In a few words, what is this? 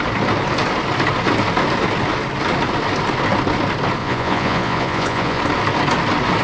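rain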